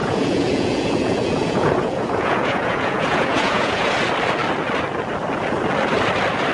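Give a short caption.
Long freight train of cement hopper wagons rolling past, a loud, continuous rumble of steel wheels on rails.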